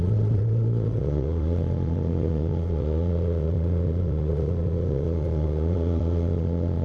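Side-by-side UTV engine running as it drives a dirt trail, starting abruptly and holding a steady drone whose pitch shifts up and down a few times with the throttle.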